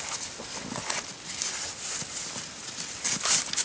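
Spruce boughs rustling and crackling and alder sticks knocking as a homemade snowshoe frame is handled, with a run of sharper clicks near the end.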